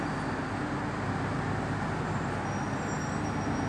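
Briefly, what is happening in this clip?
Heavy-haulage trucks' diesel engines idling in a road tunnel.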